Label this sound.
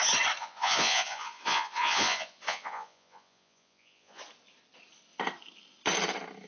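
dishes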